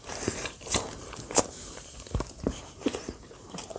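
Close-miked chewing of a mouthful of hamburger: soft, irregular wet mouth clicks and smacks.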